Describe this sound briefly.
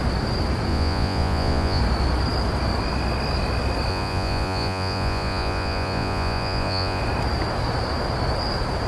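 A steady, high-pitched insect trill.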